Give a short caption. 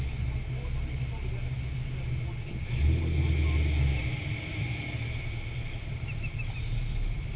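Jeep engine running at low speed with a steady low rumble, picked up close by a camera mounted on the vehicle.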